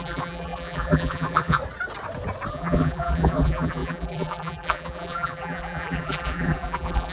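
A large flock of free-range chickens clucking and calling all at once, many overlapping calls, with roosters crowing among them.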